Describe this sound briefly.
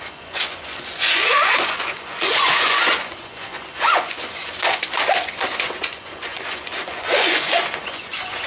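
Handling noise as a pump BB gun is slid into a fabric rifle scabbard: fabric rustling and scraping with scattered clicks and knocks.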